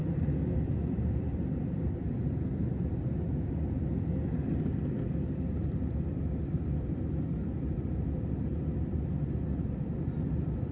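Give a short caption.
Steady low rumble of a jet airliner in cruise flight, heard inside the passenger cabin at a window seat.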